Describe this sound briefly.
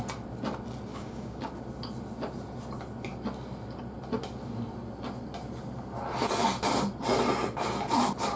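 Close-miked eating of mapo glass noodles: quiet chewing and small mouth clicks.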